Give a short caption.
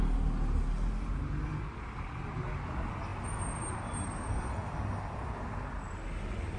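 Road traffic on a busy city avenue: cars and a motorcycle driving past, engines and tyres on the road, with voices of passers-by mixed in.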